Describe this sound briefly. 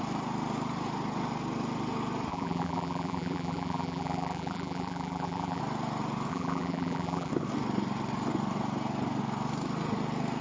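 Small single-cylinder gasoline engine of a homemade motorized snow sled running steadily as the sled travels through snow.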